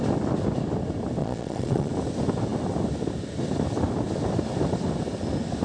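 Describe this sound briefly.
Passenger train running along the track, heard from beside a moving coach: a steady loud rumble of the wheels on the rails, with a few short sharp clicks.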